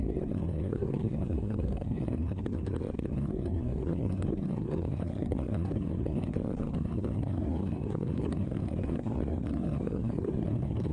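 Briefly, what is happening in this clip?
Mazda MX-5 driven at track speed with the roof down: wind rushing through the open cockpit and buffeting the microphone, over the car's engine and road noise. A loud, steady rumble throughout.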